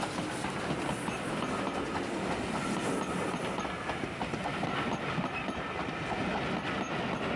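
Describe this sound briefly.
Steam locomotive and its train of coaches running past, with wheels clicking rhythmically over the rail joints and a steady high whine under the clatter of the coaches, fading as the train draws away.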